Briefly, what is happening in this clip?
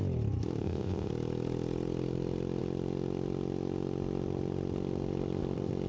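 Tao DBX1 140cc pit bike's single-cylinder four-stroke engine under way, riding.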